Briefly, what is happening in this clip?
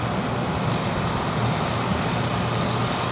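Case IH Axial Flow 2388 combine harvester running steadily while harvesting corn: a low mechanical drone with a steady whine above it.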